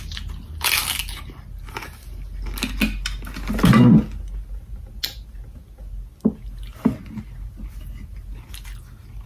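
Crisp tostada shell crunching as it is bitten, followed by chewing with a few sharp crunches. A loud thump about three and a half seconds in stands out above the rest, followed by a few small clicks.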